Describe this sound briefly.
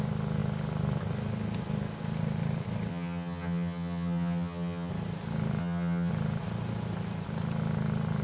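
Mother cat, a long-haired silver Persian type, purring steadily while her newborn kittens nurse.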